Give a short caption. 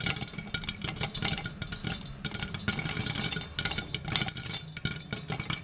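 Popcorn popping in hot oil in a lidded pot.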